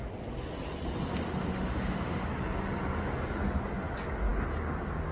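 City street traffic: a steady rumble of passing vehicles, loudest about four and a half seconds in.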